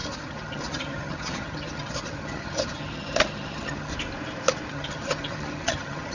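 German Shepherd gnawing and biting apart a Chewber chew toy: a run of irregular sharp crunching clicks, loudest about three and a half and four and a half seconds in.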